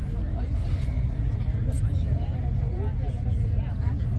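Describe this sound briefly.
Indistinct voices of people talking nearby, with no clear words, over a steady low rumble.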